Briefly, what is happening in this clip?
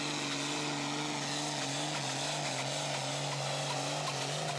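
Diesel engine of a farm tractor at full load, pulling a weight-transfer sled at steady high revs.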